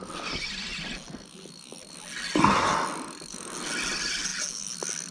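Fishing reel being worked while fighting a hooked fish, its mechanism and drag making a light clicking, whirring noise that comes and goes, with a short louder sound about two and a half seconds in.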